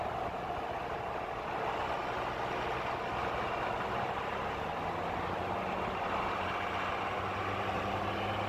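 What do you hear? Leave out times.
Diesel pickup truck running down the road at speed, its engine note steady over road and wind noise.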